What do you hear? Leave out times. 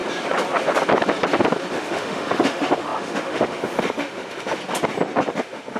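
Open-air electric trolley car running along its track: a steady running noise with the wheels clacking irregularly over the rail joints.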